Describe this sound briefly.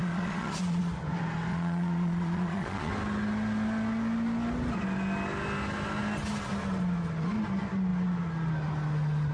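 Race-prepared MINI's engine under hard acceleration, heard from inside the cabin: the revs climb steadily and drop sharply at each gear change, several times over, with tyre and wind noise beneath and a few brief sharp knocks.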